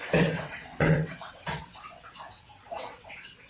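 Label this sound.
water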